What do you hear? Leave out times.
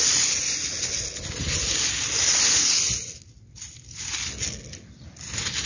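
A hand sifting through a bed of loose small seashells, the shells clinking and scraping against each other.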